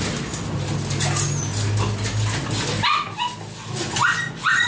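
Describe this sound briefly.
Several caged small dogs whining and yipping at feeding time.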